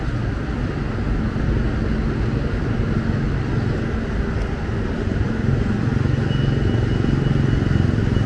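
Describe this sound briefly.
Street traffic.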